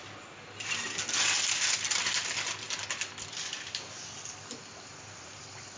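Athirasam dough disc deep-frying in hot oil in an iron kadai: a busy crackling sizzle with many small pops. It is louder over the first few seconds, then settles to a quieter, steady sizzle.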